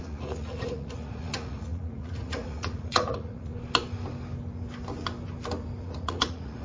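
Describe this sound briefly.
Scattered light metallic clicks and taps as a timing chain and cam sprocket are worked by hand onto the camshaft of a Chevrolet small-block V8, to line up the timing marks.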